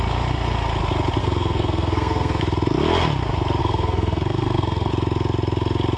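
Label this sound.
ATV engine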